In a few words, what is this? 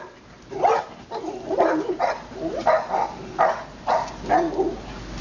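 dog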